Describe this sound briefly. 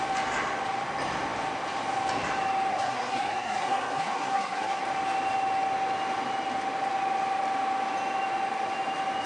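Double-shaft shredder driven by two 30 kW electric motors, running continuously while it shreds baled cardboard. A steady high whine sits over a dense shredding noise, with a few sharp clicks.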